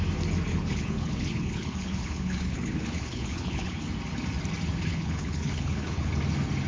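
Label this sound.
pouring water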